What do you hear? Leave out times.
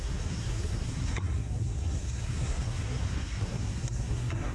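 Wind buffeting the microphone on a moving motorcycle: a loud, steady low rumble with a hiss above it.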